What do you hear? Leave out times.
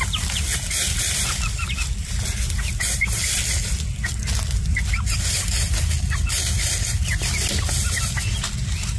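Young backyard chickens clucking softly as they forage, with scattered crackles of pecking and scratching in dry leaf litter close by.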